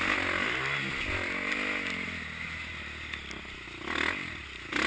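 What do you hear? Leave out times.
Motocross bike engine heard from the rider's helmet, revving up and falling off again and again as the rider opens and closes the throttle and shifts gear.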